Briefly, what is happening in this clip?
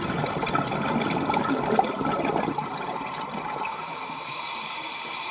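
Scuba diver breathing through a regulator underwater: hissing inhalations alternating with louder bubbling exhalations, several breaths in a row.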